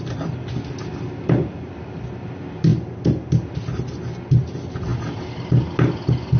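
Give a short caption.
Stone pestle grinding a wet paste of shallots, chillies and garlic in a stone mortar (layah), with irregular sharp knocks of stone on stone.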